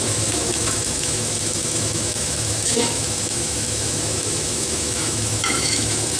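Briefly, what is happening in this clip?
Oil sizzling steadily in a non-stick frying pan around shallow-frying squares of chana (chickpea) cake, with a few short clicks and scrapes of a metal utensil against the pan as pieces are lifted out.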